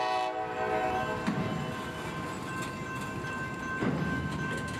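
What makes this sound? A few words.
freight train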